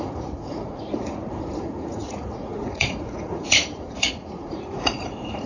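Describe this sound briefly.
Metal spoon and fork clinking and scraping against a plate while eating, a handful of separate sharp clinks.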